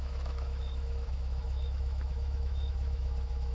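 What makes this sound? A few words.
car engine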